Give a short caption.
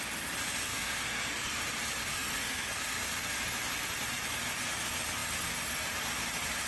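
Large vertical band saw at a sawmill running and ripping a thick timber slab as it is pushed through the blade, a steady noise without breaks.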